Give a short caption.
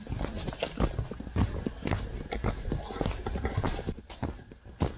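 Hiking footsteps on a forest trail: boots crunching on leaf litter, twigs and loose stones in an irregular walking rhythm.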